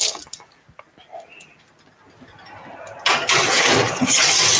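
An oven door opened and a baking tray slid in onto the rack: a few faint clicks, then about three seconds in a loud scraping rush in two parts lasting about a second and a half.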